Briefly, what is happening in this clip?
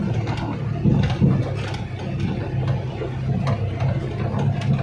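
Engine drone and rattling cab of a small truck driving along a rough plantation lane, heard from inside the cab, with many irregular clicks and knocks over a steady low engine sound.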